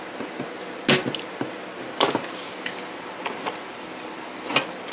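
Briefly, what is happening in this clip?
Sharp clicks and knocks of hand tools and a circuit board being handled and set down on a wooden workbench, over a faint steady hiss.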